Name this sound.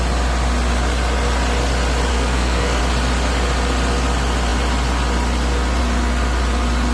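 generator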